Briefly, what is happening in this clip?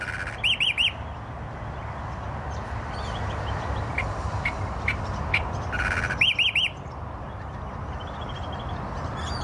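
Australian reed-warbler singing in short bursts of fast, repeated high notes, several phrases with pauses between, over a steady low background rumble.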